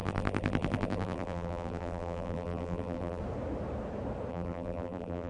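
Helicopter rotor chop, a rapid even beat that fades after about a second and a half into a steady low rumble.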